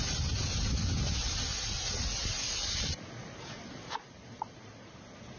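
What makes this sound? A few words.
knife chopping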